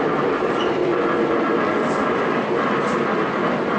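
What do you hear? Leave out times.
O-scale model steam train with heavyweight passenger cars running along three-rail track toward the listener, a steady mechanical running sound with a few faint ticks.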